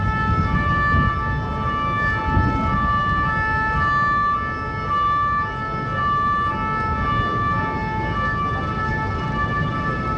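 French two-tone emergency vehicle siren, the 'pin-pon', alternating steadily between two pitches. It sounds over low background noise.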